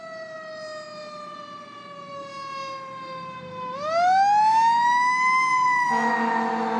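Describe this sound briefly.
Fire engine siren wailing.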